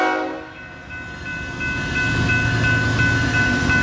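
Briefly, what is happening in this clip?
BNSF freight locomotive's air horn blowing for the grade crossing: long blasts.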